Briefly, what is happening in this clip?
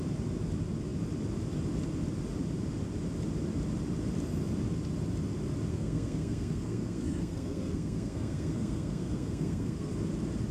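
Steady low cabin rumble of a Boeing 737 Next Generation jet airliner in flight, engine and airflow noise heard from a window seat inside the cabin, as the aircraft descends toward landing.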